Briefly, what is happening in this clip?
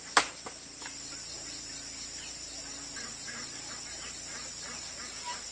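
Steady high-pitched chirring of insects, with sharp knocks on top.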